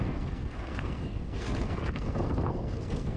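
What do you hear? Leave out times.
Wind buffeting an action camera's microphone while a Vitus Sommet mountain bike rolls over dirt trail, with steady tyre rumble and short knocks and rattles from the bike over bumps.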